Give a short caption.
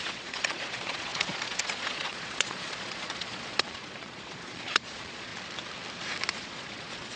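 Steady rain falling on a pepper field.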